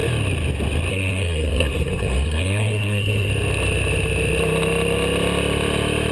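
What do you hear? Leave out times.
Motorcycle engine pulling through the gears.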